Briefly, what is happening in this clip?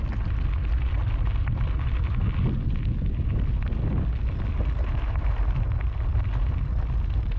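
Wind buffeting the microphone of a bike-mounted camera, a loud steady rumble, over the crunch and rattle of bicycle tyres on a gravel track.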